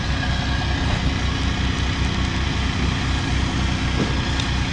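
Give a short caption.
Diesel engine of the skid steer running steadily, driving the hydraulic concrete line pump. A thin steady whine sits above the low engine drone.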